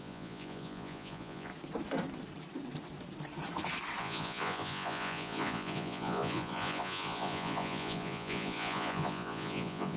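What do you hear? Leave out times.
A slotted spatula stirring and scraping stuffed eggplant curry in a pan, with scattered clicks and scrapes against the pan over a soft sizzle of the simmering masala.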